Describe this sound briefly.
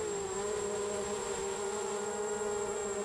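ZMR250 mini H-quad's four brushless motors and propellers whining in flight, heard from the onboard camera. The pitch wavers up and down as the throttle changes, over a steady high-pitched whistle.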